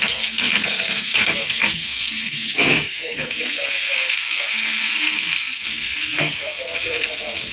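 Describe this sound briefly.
Butter sizzling steadily as it melts in a nonstick frying pan on a gas burner, with a few light knocks now and then.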